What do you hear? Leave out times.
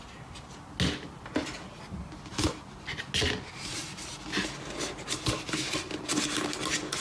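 Thin plastic yogurt cup being broken and torn apart by hand along cuts melted with a soldering iron: irregular crackles, snaps and tearing.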